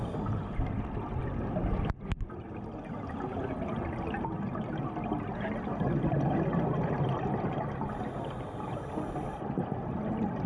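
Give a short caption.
Open-circuit scuba regulator breathing underwater.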